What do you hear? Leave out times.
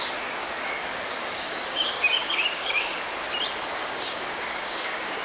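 Steady hiss of flowing river water with songbirds chirping over it; a burst of quick, high chirps comes back several times.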